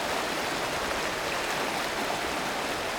Olsztyn, Łyna, Kamienny most - Lyna river